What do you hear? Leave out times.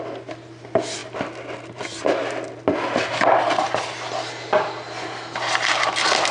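A cardboard trading-card box being opened and handled, with scattered sharp clicks and scrapes.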